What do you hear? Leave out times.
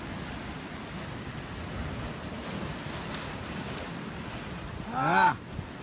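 Sea surf breaking and washing against the rocks of a pier, with wind on the microphone.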